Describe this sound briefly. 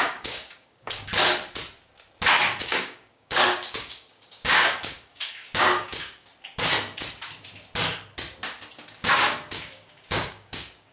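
Homemade pneumatic semi-automatic BB airgun, built around a quick exhaust valve, firing shot after shot.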